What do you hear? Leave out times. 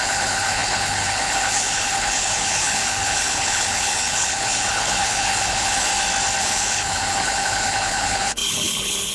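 Ferrex bench belt-and-disc sander switched on and running steadily, with a piece of antler held against the spinning sanding disc and ground down to cut a whistle's notch.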